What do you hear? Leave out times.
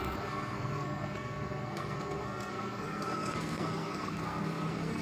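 Vertical slow (masticating) juicer running, its motor and auger crushing pomegranate arils with a steady hum.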